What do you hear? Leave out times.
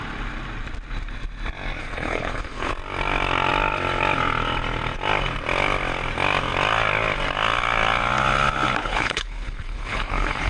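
Sport ATV engine running hard at speed, its pitch stepping up and down with throttle, over a constant rush of wind and rough-ground noise.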